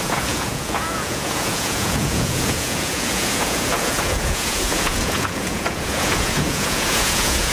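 Wind buffeting the microphone over the steady rush of water and spray as a racing maxi trimaran sails fast through a rough sea.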